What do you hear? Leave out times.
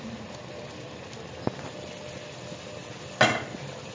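Keema, peas and potato curry simmering faintly in an aluminium pot.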